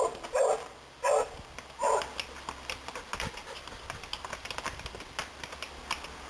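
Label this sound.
dog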